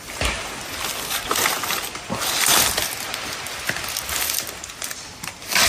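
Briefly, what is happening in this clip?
Hammock fabric and cord rustling and scraping in irregular bursts as the hammock is tied up.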